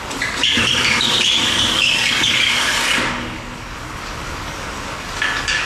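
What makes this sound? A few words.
drill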